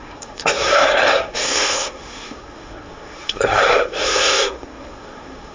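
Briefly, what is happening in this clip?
A man breathing hard through an open mouth against the burn of a very hot sauce.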